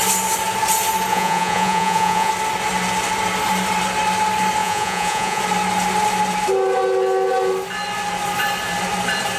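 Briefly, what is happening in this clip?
CSX GE diesel locomotive running alongside with a steady engine hum and wind noise from the open car window.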